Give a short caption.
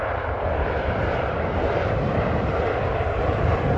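Jet engines of a Ryanair Boeing 737-800 at high power as it rolls along the runway.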